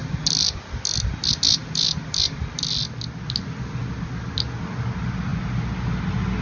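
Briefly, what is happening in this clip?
A cicada caught by a cat, buzzing in short, broken bursts.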